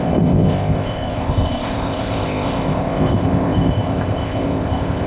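Class 33 diesel locomotive's Sulzer eight-cylinder engine running as the locomotive moves slowly along the track. Its low rumble is broken by a few knocks, and a brief high falling squeal comes about halfway through.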